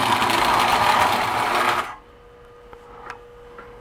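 Marx toy electric locomotive running on three-rail O-27 track with a dense, steady mechanical whirring. It cuts out suddenly about halfway through, leaving near silence with a faint steady hum and a couple of small clicks.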